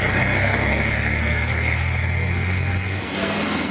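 MAN race trucks' diesel engines running with a steady low drone; about three seconds in the sound changes to a quieter, more distant truck engine.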